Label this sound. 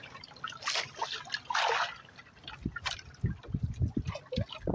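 water splashing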